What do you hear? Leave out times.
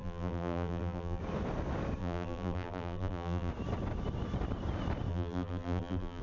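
Heavy wind rushing over a helmet-mounted action camera's microphone at road speed, over the steady running of the motorcycle underneath.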